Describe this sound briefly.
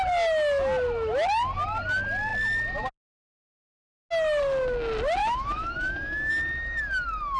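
Police car siren wailing.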